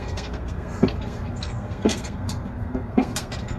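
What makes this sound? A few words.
dip station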